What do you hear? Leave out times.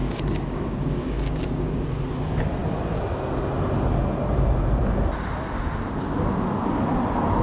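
City street traffic: cars driving past and engines running, swelling as vehicles pass, with a few brief clicks.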